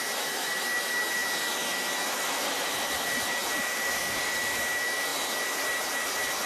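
Hand-held hair dryer running steadily on high, blowing over fresh paint to dry it: a loud, even rush of air with a thin, steady high whine.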